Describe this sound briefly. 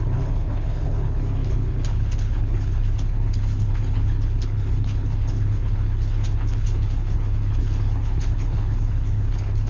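Cabin sound of a Mazda Miata race car's four-cylinder engine holding a steady low drone as the car creeps along without acceleration after a throttle cable problem. Other race cars pass several times, their engine notes sweeping past and falling in pitch.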